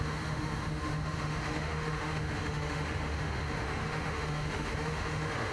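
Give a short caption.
A multirotor drone's electric motors and propellers humming steadily, heard from the camera mounted on the drone.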